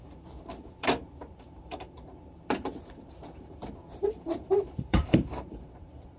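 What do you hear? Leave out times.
A cloth rubbing and wiping over a turntable's plinth and around the tonearm.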